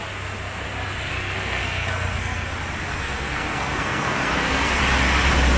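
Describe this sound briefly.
A motor vehicle passing on the road close by.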